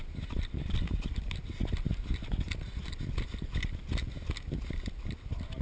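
Running footsteps thudding on a dirt forest trail, about three a second.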